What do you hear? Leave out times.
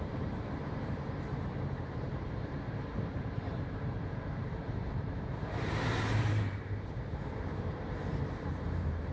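Volvo B7R coach heard from inside the cabin while driving: the six-cylinder diesel's steady drone and road noise with a faint steady whine.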